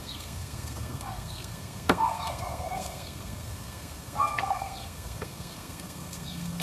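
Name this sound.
bird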